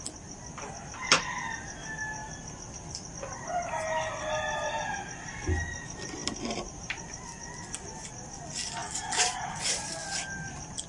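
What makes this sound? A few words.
rooster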